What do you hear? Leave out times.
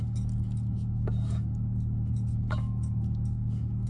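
Light clinks and taps of containers and utensils as ingredients are poured into a slow-cooker insert, over a steady low hum.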